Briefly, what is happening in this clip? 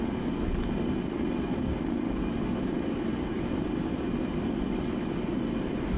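Calico kitten purring: a steady low rumble.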